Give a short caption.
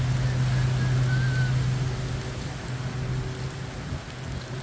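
Steady tropical rain falling on wet pavement, with a low steady hum underneath.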